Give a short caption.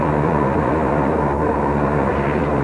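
Steady jet airliner cabin noise in cruise flight, an even rushing hum with faint voices now and then.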